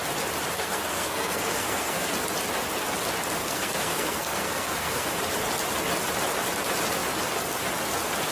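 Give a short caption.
Steady rain falling: an even, unbroken hiss of many small drops.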